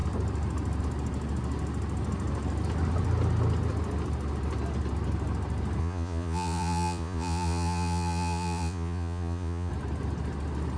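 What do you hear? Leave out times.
Miniature park train running along its track: the small locomotive's engine and the wheels on the rails make a steady low rumble and clatter.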